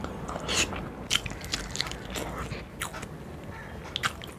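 Close-miked biting and chewing of a curry-coated fried boiled egg, with a string of sharp mouth clicks and smacks.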